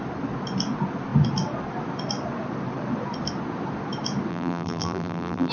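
Computer mouse clicking at irregular intervals, often as quick press-and-release pairs, as connections are placed one after another. Near the end there is a brief, louder rustling noise.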